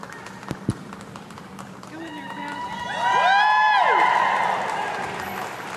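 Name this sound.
human voice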